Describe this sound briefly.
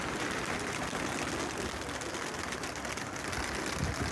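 A large flock of domestic pigeons cooing without pause, with wings flapping as birds take off and land.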